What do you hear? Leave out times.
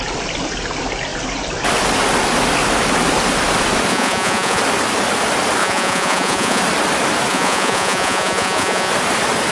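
Mountain stream water rushing down a narrow rock chute and over small cascades, a steady rush of white water.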